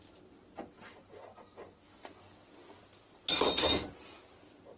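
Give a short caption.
Handling of a freshly face-milled steel workpiece on a lathe's cross-slide: a few light metallic knocks and clinks.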